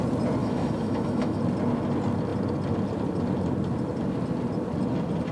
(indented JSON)
{
  "title": "Lithuania, Meiliunai, wind power plant",
  "date": "2011-12-10 11:40:00",
  "description": "small self-built wind power plant",
  "latitude": "56.02",
  "longitude": "24.80",
  "altitude": "65",
  "timezone": "Europe/Vilnius"
}